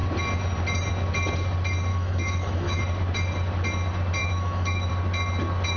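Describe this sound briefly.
Diesel locomotive of a commuter train running with a steady low drone.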